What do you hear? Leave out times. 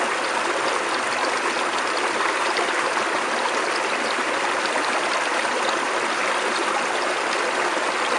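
Small forest stream running over a low cascade: a steady rush of water that starts and cuts off abruptly.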